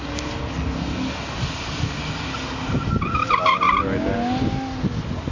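BMW sedan drifting on a wet skid pad: the engine running under throttle as the car slides, with a brief high tyre squeal about three seconds in and the engine note rising and falling just after.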